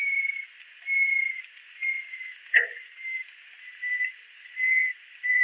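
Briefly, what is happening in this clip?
Banded kingfisher calling.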